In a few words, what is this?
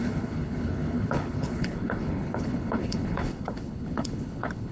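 knife chopping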